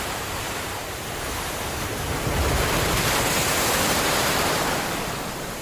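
Swimming-pool water splashing and sloshing, with wind buffeting the microphone. The rushing noise swells up about halfway through and dies away again.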